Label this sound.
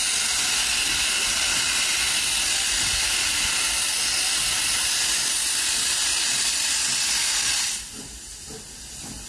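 steam locomotive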